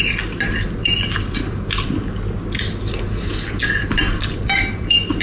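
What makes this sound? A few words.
cutlery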